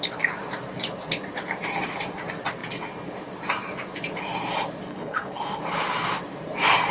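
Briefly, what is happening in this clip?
Close-miked sounds of eating soupy rabokki: chewing and wet mouth clicks.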